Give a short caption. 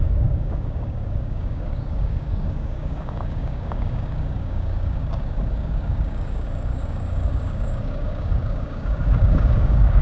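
A car on the move.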